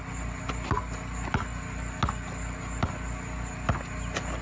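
Basketball dribbled on a gravel path, seven steady bounces about one every three-quarters of a second.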